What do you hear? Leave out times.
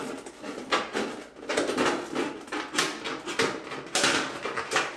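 Straight-cut tin snips cutting along 6-inch round sheet-metal ductwork.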